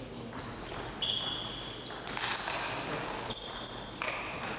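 Table tennis rally: the celluloid ball struck by rackets and bouncing on the table, about six sharp pings, each with a short high ringing tone, coming every half second to a second.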